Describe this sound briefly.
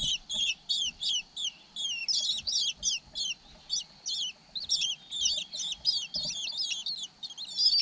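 Nestlings begging in the nest.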